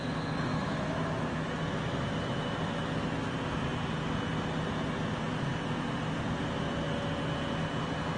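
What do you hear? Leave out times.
Steady mechanical hum and rumble of background machinery.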